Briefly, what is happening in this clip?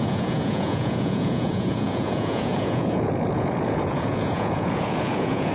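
Steady rush of wind and road noise from riding a motorcycle, with the engine running underneath.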